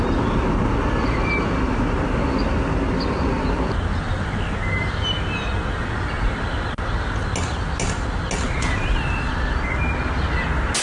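Cat rapping a metal door knocker: four sharp knocks about half a second apart, a little past halfway, over steady outdoor hiss with faint bird chirps. Near the end a brief burst of noise, then a cat hissing.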